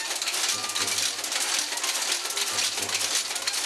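Monotype hot-metal type-casting machine running: a continuous rapid metallic clatter as it casts type and delivers it into the galley.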